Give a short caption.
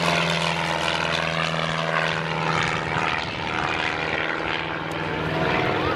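Light propeller airplane engine droning as the plane passes.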